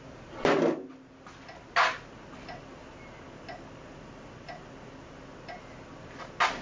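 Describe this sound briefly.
Scattered sharp taps and knocks from handling the cups on the sheet-metal trays.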